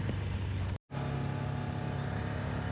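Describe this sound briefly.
Can-Am Commander side-by-side's engine running steadily while driving along the trail.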